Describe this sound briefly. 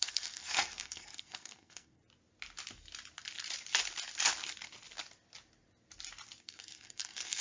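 Foil trading-card pack wrappers of 2021 Panini Chronicles Baseball being crinkled and torn open by hand, in bursts with short pauses.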